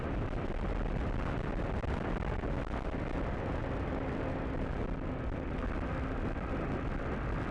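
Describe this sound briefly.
Motorcycle under way at speed: steady low wind rumble on the rider's microphone.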